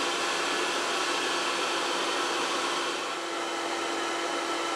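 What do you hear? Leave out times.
Hair dryer with a tape-wrapped nozzle blowing steadily over a guitar nut to soften the glue so the nut can be removed.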